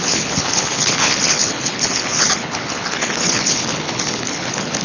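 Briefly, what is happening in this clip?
Hands brushing and raking through dry conifer needles and twigs on the forest floor around a porcino.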